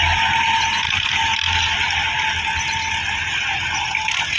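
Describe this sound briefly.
Diesel tractor under heavy load, hauling an overloaded trolley of soil: its engine fades as it moves away, with a few rattles and clicks in the quieter middle stretch.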